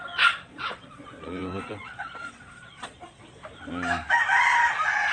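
Gamefowl chickens clucking, with a sharp, loud squawk about half a second in. Near the end a rooster crows for about a second.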